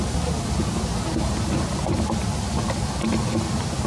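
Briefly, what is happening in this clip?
Steady low background rumble with a few faint, irregularly spaced clicks.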